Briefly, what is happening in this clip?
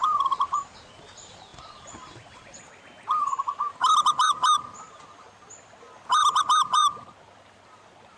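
Zebra dove (perkutut) singing.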